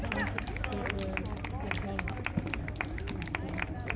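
People's voices talking in the background, over a low hum, cut by frequent sharp, irregular taps or clicks, several a second.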